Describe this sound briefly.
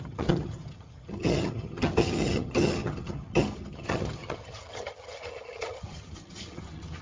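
Hand-operated chain pulley hoist lowering a loaded basket.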